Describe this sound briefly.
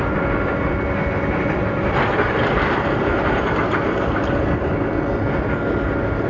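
Ro-ro ferry Porfyrousa passing close while arriving in port: a loud, steady rumble of its engines and of water churning along the hull.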